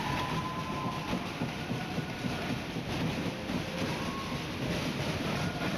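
Loud, continuous crowd noise in a hockey arena: spectators cheering and shouting, with one held shout fading out about a second in.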